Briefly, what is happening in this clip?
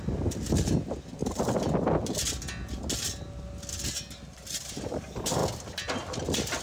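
Komatsu PC200 hydraulic excavator with its diesel engine running, its bucket scraping up stones and red earth with repeated clattering. The load is swung over and dropped into a steel dump-truck bed, with more clatter of rocks.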